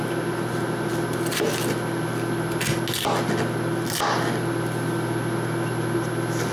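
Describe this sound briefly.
Chef's knife chopping a sweet pepper on a plastic cutting board.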